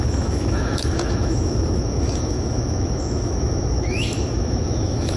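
Insects trilling steadily on one unbroken high note over a low outdoor rumble, with a short chirp about four seconds in.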